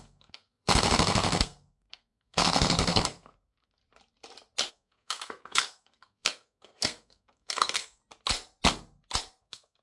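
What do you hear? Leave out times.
APFG MCX gas blowback airsoft rifle with a VFC lower receiver, fired in single shots and in full-auto bursts: sharp cracks of the gas-driven bolt cycling. A few faint clicks come first. Four longer bursts of rapid fire follow later.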